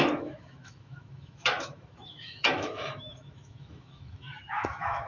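A dog barking nearby: three short, sharp barks about a second apart, with a low murmur near the end.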